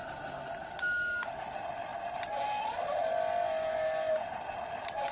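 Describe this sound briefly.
Small electric gear motors of a toy RC excavator whirring as the boom and bucket dig and lift sand, starting and stopping in short spells with clicks between them.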